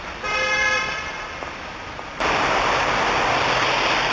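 A short car horn toot about half a second in. After an abrupt cut it gives way to a louder, steady hiss of street traffic on wet roads.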